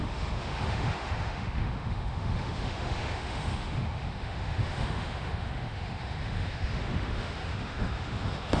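Wind buffeting the microphone over small waves washing against shoreline rocks, with a sharp click near the end.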